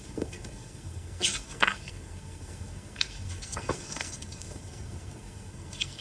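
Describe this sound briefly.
Glossy magazine pages rustling and crinkling as they are handled and turned, in several short rustles spread through, over a faint steady low hum.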